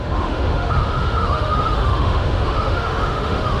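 Steady low rumble of surf and wind on the microphone, with a wavering high tone that comes and goes over it.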